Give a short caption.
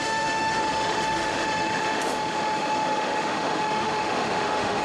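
Zipline trolley running down a steel cable.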